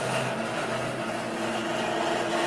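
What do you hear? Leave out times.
Model railway locomotive running along the track with a train of wagons: a steady motor whir and the running of wheels on rails.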